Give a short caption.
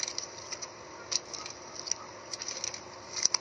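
Cans, bottles and plastic containers clinking and tapping as they are set onto the shelves and door racks of a mini fridge, in irregular clusters of sharp clicks over a steady low hiss.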